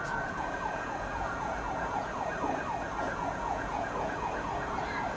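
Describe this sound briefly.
Emergency-vehicle siren sounding in a fast yelp.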